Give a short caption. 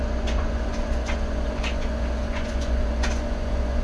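Light, irregularly spaced clicking taps of fingertips on an iPad touchscreen, about a dozen in all, over a steady electrical hum.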